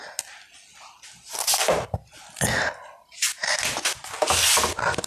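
Rustling, scratching noises in irregular bursts over a few seconds.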